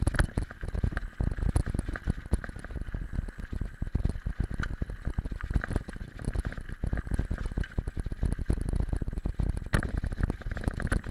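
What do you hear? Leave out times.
Mountain bike rolling over a loose gravel road: a constant rough rumble of the tyres on the stones, with many small rattles and knocks as the bike and camera shake.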